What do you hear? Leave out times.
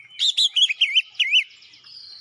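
Oriental magpie-robin singing: rapid, varied phrases of loud whistled and chattering notes, broken by short pauses.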